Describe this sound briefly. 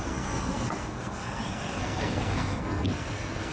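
Utility knife drawn along a sheet of Diamond Deck foam decking, cutting it with light scraping and a few faint clicks, over a steady low background rumble.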